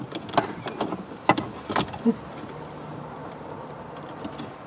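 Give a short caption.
Plastic clicks and knocks from a blanking plate and a USB charging port being pulled out of and pressed into a car's centre-console switch panel, with a cable being handled.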